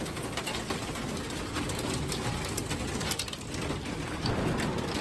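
Heavy rain and hail falling on a narrowboat's steel roof, heard from inside the cabin: a steady rush dotted with many sharp ticks.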